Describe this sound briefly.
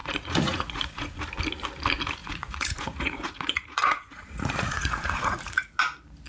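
Close-miked chewing of spicy braised cutlassfish and rice: wet mouth sounds with brief pauses. Sharp clicks of chopsticks and a wooden spoon against a stainless steel rice bowl and the pan come through now and then.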